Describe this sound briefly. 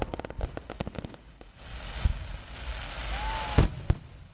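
Fireworks display.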